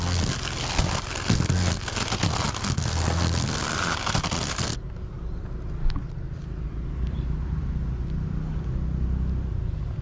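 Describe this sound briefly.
Battery-powered Total string trimmer cutting grass with its 2.5 mm nylon line: a dense, crackling whir as the spinning line whips through the grass.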